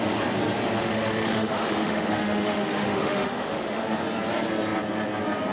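Several SST-45 racing boats' outboard engines running at full throttle, a steady overlapping engine drone as the pack races past.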